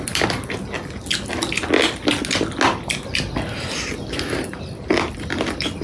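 People eating chicken wings and spicy instant noodles: irregular bites, crunches and chewing, with small sharp mouth and food clicks.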